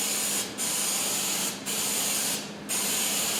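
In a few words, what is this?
aerosol spray can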